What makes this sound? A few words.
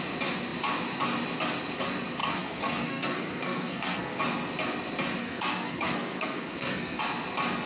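cutting machine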